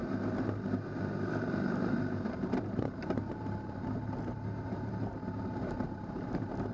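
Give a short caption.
Motorcycle engine running steadily while riding on a gravel road, with small changes in pitch and a few short knocks.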